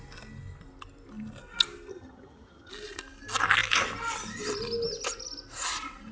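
Mouth biting into and chewing a raw lemon's flesh, wet and crunchy, mostly from about three and a half seconds in.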